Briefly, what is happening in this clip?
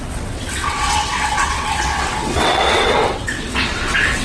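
Wort draining and splashing back into a brewing boiler from a lifted brew-in-a-bag grain bag of wet mashed malt, faint.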